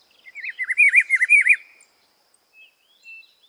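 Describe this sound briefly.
Rufous-browed peppershrike (pitiguari) singing.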